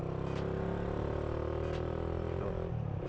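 Motorcycle engine running under way as heard from the rider's seat, its note climbing gently and then easing off about two and a half seconds in.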